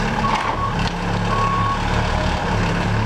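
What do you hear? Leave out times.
Skid-steer loader's diesel engine running under load as it pushes and lifts tree stumps, its engine speed rising and falling, with a few short high beeps.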